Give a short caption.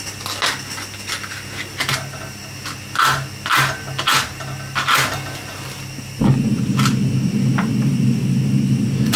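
A few sharp clicks and taps.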